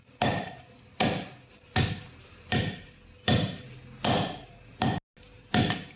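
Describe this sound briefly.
Wooden pestle pounding dry liquorice root sticks in a stone mortar (kundi-danda), crushing the woody root.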